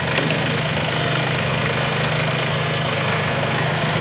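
An engine running steadily at an even speed, a constant hum with no change in pitch or loudness.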